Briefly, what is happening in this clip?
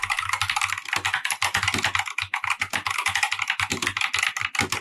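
Fast, continuous typing on a Corsair K70 RGB TKL OPX mechanical gaming keyboard with optical-mechanical (OPX linear) switches.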